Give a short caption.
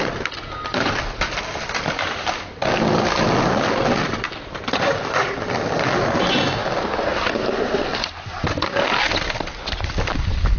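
Skateboard rolling over pavement, its wheels running with a steady rumble that is broken by sharp clacks of the board striking the ground. The rolling cuts off and starts again several times, across separate takes.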